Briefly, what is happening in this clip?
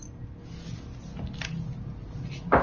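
Dry cat kibble poured into a ceramic bowl.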